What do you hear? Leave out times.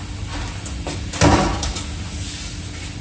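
Potato galette frying in olive oil in a pan, a steady low sizzle.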